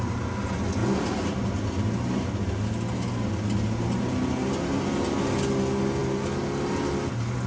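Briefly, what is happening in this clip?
Hillman Imp's four-cylinder engine heard from inside the cabin, revving hard and dropping back through gear changes.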